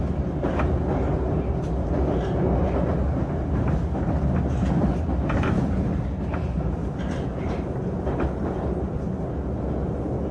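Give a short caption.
Moscow Metro Moskva-2020 (81-775/776/777) train running at speed through a tunnel between stations. A steady, loud rumble of wheels on rail carries on throughout, with scattered sharp clicks at irregular moments.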